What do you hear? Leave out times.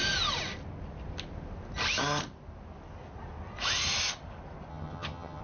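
Cordless drill driving screws into pallet wood, in runs of motor whine.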